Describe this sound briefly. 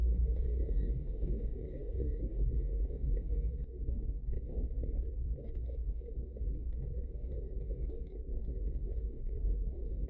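Mercedes G500's V8 and driving noise as the off-roader travels slowly along a grassy farm track.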